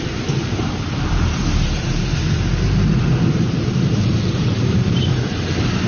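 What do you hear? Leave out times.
Steady low rumble of a truck's engine and its tyres on a wet road, heard from inside the cab.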